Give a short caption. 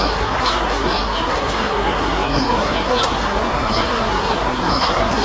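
Outdoor street-market ambience: a steady wash of background noise with scattered short, high chirps.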